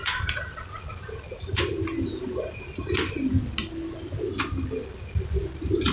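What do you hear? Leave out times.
Scissors snipping off young chickpea greens.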